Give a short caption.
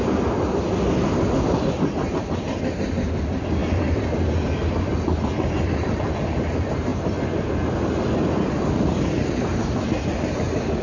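Loaded coal hopper cars of a freight train rolling past: a steady, loud noise of steel wheels on the rails with a rhythmic clickety-clack.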